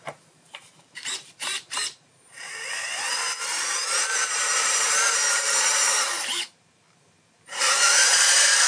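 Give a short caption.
Scattered handling clicks and knocks.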